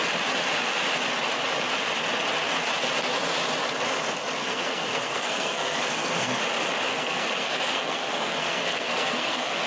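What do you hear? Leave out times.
Heavy rain pelting a moving car's roof and windshield, a steady hiss heard from inside the cabin, mixed with tyre noise on the flooded road.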